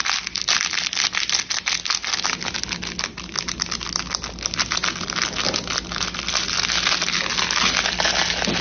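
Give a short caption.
Plush bat baby rattle squeezed and scrunched in the fingers close to the microphone, giving a dense crackling.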